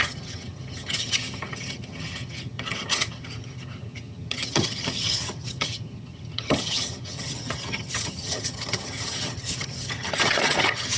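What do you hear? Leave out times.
A sheet of white paper rustling, crinkling and being creased by hand as it is folded.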